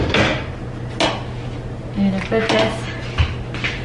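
Kitchen handling sounds: several sharp knocks and clatters spread through, with a short squeak a little past halfway, as oven mitts are fetched from the counter.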